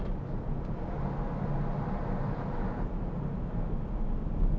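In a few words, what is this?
car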